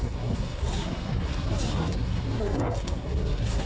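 Wind rushing over the microphone of a handheld action camera on a moving bicycle, a steady low rumble, with scattered rattles and clicks from the bike.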